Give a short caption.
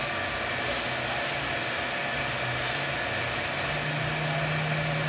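Steady machine hum and noise of a servo-hydraulic fatigue-testing rig running.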